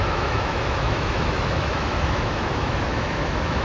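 Jet engines of an Airbus A320 climbing away after takeoff, a steady, even rumble that is heaviest in the low end.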